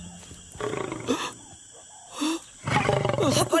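A lion roaring in several separate calls over a few seconds.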